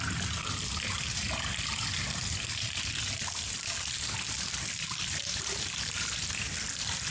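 Water trickling and dripping down a sandstone cliff face, a faint, steady patter of many small irregular drips.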